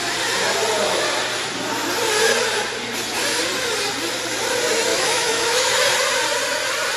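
Radio-controlled off-road racing cars running on a dirt track, their motors rising and falling in pitch as they speed up and slow down, over a steady wash of noise.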